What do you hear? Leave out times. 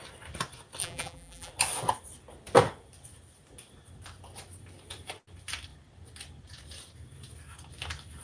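Wrapper of a brick of cream cheese crinkling and crackling as it is peeled open by hand.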